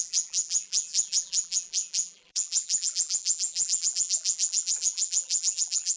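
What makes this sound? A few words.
sunbird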